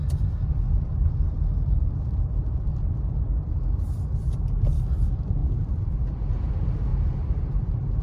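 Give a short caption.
Steady low road and engine rumble heard inside a car's cabin while driving on wet pavement, with a few faint ticks.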